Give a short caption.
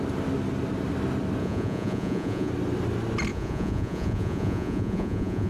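Light propeller airplane's engine droning steadily inside the cabin, its pitch stepping down as power is reduced on the landing approach.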